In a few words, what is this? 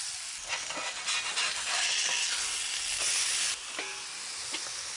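frying meat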